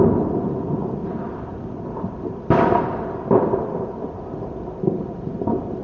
Rijeka, Croatia, Happy New Recordings - Happy New Recordings 2017
Happy new year, and have everything you wish !!!